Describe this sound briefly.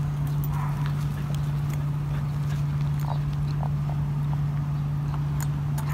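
A steady low hum under scattered light clicks and taps.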